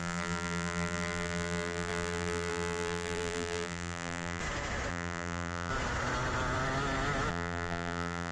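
Junior Rotax 125cc two-stroke kart engine running on track. Its pitch climbs steadily under throttle, falls sharply about three and a half seconds in, then climbs again.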